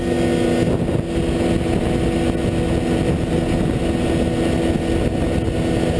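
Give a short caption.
Snowmobile engine running at a steady high pitch while skimming across snow and open water.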